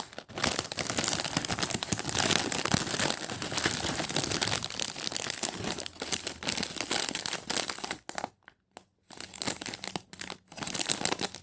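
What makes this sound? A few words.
snack bag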